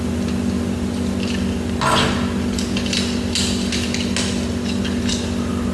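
Small plastic building bricks being handled and pressed together: a few sharp clicks and taps, the loudest about one and a half seconds in, over a steady low hum.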